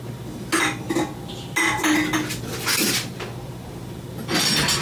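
Metal tools and shock-absorber parts clinking and knocking together: a series of separate sharp clinks, a couple with a brief ring, while a motorcycle rear shock's lock nut is being worked loose.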